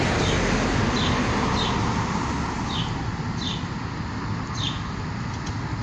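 Steady outdoor background noise with a bird giving short, falling high chirps, repeated irregularly every half second to a second or so.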